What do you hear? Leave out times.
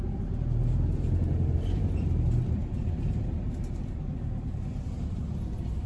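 Bus engine and road rumble heard from inside the passenger cabin.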